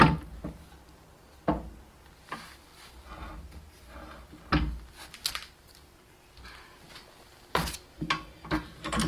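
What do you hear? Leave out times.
Scattered clicks and knocks of metal parts as a Lift-All belly hydraulic pump on a floor jack is nudged and aligned against the underside of a Farmall H tractor.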